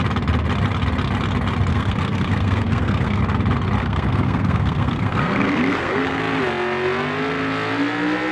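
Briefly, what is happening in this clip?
Drag car engine revving hard through a burnout, its wheels spinning and throwing tire smoke.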